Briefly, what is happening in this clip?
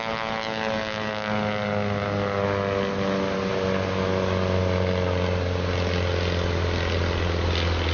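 Pitts aerobatic biplane's piston engine and propeller during an aerobatic routine.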